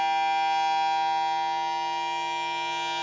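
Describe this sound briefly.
FS&S Thunderbolt 1000T tornado siren sounding a steady, loud tone at full speed. Its horn does not rotate because the rotator has failed, so the level stays even instead of sweeping. Its blower sounds to the owner as if it has had better days.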